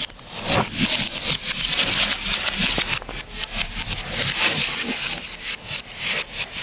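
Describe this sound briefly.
A West Highland white terrier scrambling about on a vinyl tile floor: quick, uneven scratching and rasping from its claws on the tiles.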